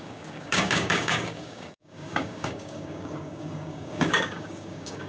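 Kitchen clatter around an aluminium pressure cooker: a quick run of knocks and clinks about half a second in, a few single clicks, then another short cluster of knocks a little past four seconds.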